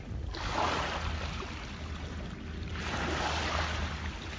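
Small waves washing on a beach, faint, in two long washes, one starting about half a second in and another about three seconds in.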